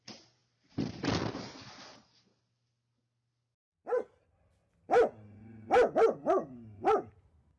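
Dog barking: about seven short barks starting some four seconds in, several in a quick run. A short noisy rustle-like burst comes about a second in, before the barks.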